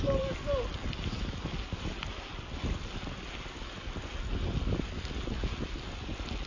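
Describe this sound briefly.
Wind buffeting the microphone over a steady low rumble of wheels rolling along asphalt while moving down the street.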